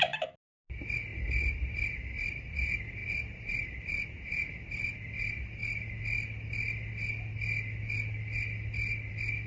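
Steady high-pitched chirping, evenly pulsed about two and a half times a second, over a low hum.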